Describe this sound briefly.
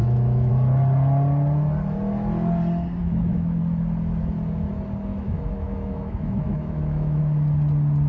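Subaru WRX STI's turbocharged flat-four heard from inside the cabin through a Tomei titanium cat-back exhaust, driving through the gears.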